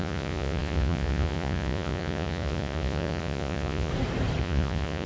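Jacuzzi jets running, a steady rush of bubbling, churning water.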